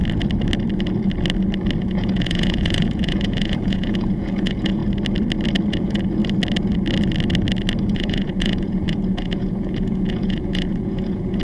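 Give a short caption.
Mountain bike rolling over a gravel forest track: a steady rumble of tyres on gravel, with a constant spatter of small rattles and knocks from the bumps.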